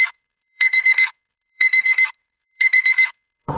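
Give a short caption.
Smartphone alarm beeping.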